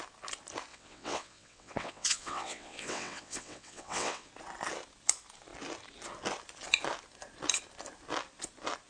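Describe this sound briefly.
A person biting and chewing crispy, chili-spiced fried food close to the microphone.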